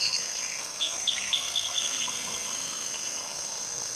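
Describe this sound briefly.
Natural ambience.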